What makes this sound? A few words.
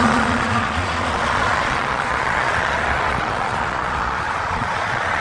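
air horn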